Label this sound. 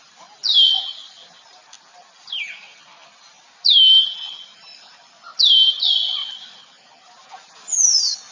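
animal call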